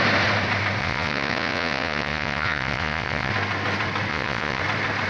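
Green peppercorns rustling and rattling as they are worked by hand with a scraper in a woven tray and poured into a sack. The sound is a steady hiss that swells about a second in and again near the end, over a low steady hum.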